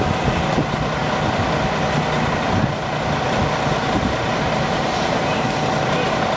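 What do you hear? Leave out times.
Idling diesel coach buses: a steady engine hum with a constant whine on top.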